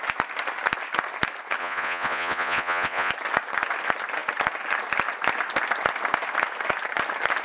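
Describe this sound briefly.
Audience applauding steadily, many hands clapping at once.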